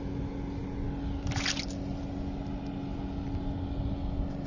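A steady low motor hum holding one constant tone, with a brief scuffing noise about one and a half seconds in.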